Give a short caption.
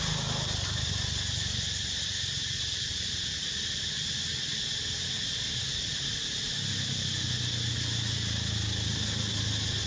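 Steady outdoor ambience.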